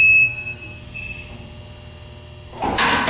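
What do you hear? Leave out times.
Dover hydraulic freight elevator car settling at a floor.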